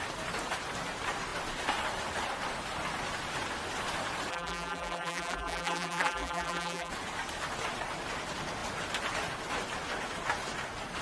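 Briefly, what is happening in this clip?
Steady rain falling, with sharper single drop hits standing out now and then.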